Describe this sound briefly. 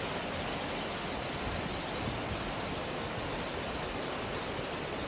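Creek water rushing over rocky rapids: a steady, unbroken rush.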